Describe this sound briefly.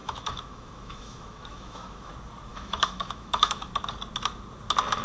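Typing on a computer keyboard.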